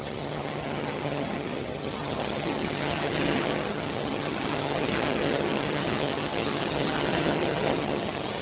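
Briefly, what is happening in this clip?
Ocean surf.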